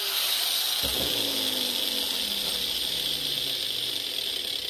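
Angle grinder working metal: a loud, steady hissing grind. After a thump about a second in, a lower motor tone falls slowly in pitch as the grinder winds down.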